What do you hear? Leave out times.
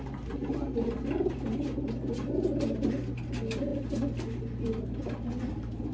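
Many racing pigeons cooing at once in a small loft, a continuous overlapping murmur of low coos, with scattered sharp clicks and a steady low hum beneath.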